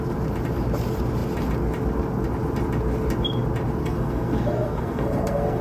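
Steady low hum, with one short, low cooing call about five seconds in.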